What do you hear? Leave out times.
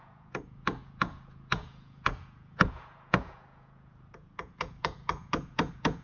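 A hammer driving inch-and-a-half hot-dip galvanized nails into wooden floor joists.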